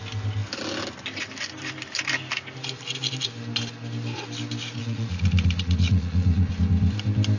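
Hands handling and pressing cardboard onto a bamboo-skewer frame, with scattered light taps, clicks and rustles. A low hum runs underneath and grows louder about five seconds in.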